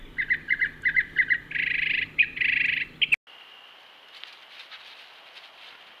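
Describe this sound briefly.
A bird singing.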